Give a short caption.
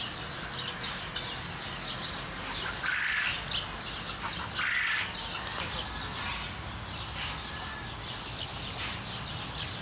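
Small birds chirping and twittering throughout.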